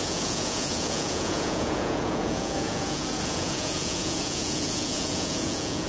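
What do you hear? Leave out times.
Steady, loud air and machine noise of an industrial hall's ventilation and extraction running.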